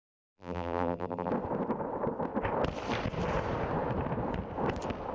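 Artillery shells detonating in a burning ammunition depot: a heavy, continuous rumble crowded with sharp cracks and pops, starting suddenly about half a second in.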